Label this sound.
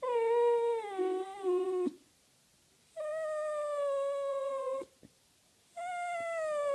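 dog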